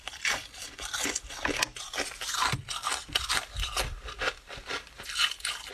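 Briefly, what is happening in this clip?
Freezer frost crunching close up: a dense, irregular run of crisp crunches and scrapes.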